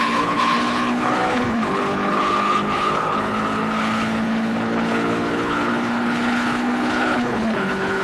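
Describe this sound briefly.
Rally Renault Clio engine running hard, heard from inside the cabin.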